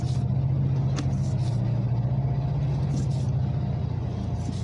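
A steady low mechanical hum, like an engine or motor running, with four brief high scratchy ticks spread through it.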